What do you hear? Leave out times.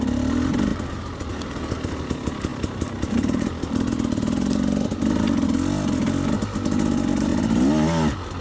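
Husqvarna enduro dirt bike engine heard from on board, revving up and down as the throttle opens and closes on a trail ride.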